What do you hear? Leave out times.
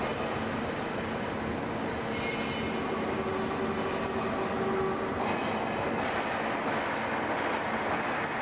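TOS MCSK 8 vertical turning lathe (carousel lathe) running: a steady mechanical rumble with a whine that swells and fades a few times.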